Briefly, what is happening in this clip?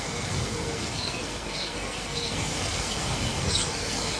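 Outdoor garden ambience.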